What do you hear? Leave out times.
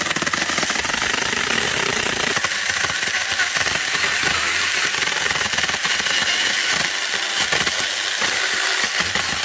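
AUSHEN 4-inch mini cordless electric chainsaw running steadily and cutting through wood.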